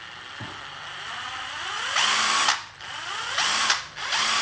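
12 V cordless impact driver run with no load in three trigger pulls: the motor whines up slowly over about two seconds, then runs loud and rattling at full speed for about half a second and stops; two shorter full-speed runs follow a second or so apart.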